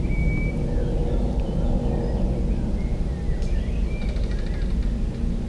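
Woodland birdsong: scattered short bird calls and chirps, with a rapid trill about four seconds in, over a steady low rumble.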